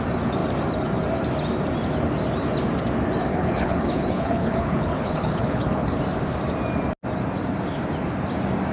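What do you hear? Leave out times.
Outdoor harbour ambience: a steady rush of background noise with many small birds chirping throughout.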